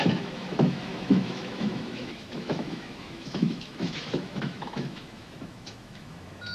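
Irregular knocks and clatter of handling and movement in a small shop, with a short, high ringing tone about six and a half seconds in.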